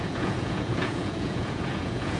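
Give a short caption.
Towboat diesel engine running steadily: a constant drone that does not change.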